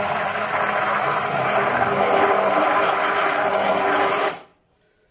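Hand-held immersion blender running steadily in a saucepan of béchamel sauce, then switched off, the noise cutting off suddenly near the end.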